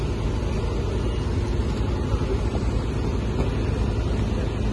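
Boat engine running steadily in the harbour, a continuous low rumble.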